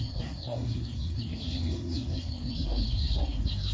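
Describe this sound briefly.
Backyard ambience: a continuous fast, high chirring.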